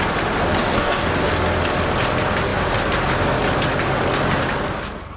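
Model T railcar running along the rails inside a timber-lined tunnel: a loud, echoing din of engine hum and steel wheels on the track, with scattered clicks. The sound drops sharply about four and a half seconds in.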